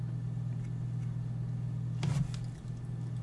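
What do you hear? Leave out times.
Steady low electrical hum.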